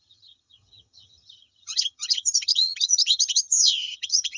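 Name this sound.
goldfinch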